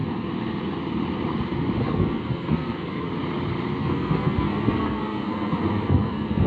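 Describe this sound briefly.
Motorcycle engine driving the propeller of a homemade light aircraft, running steadily.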